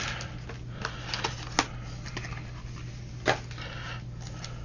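Sports card packs, wrappers and cards being handled on a table: scattered light clicks and short rustles, over a steady low hum.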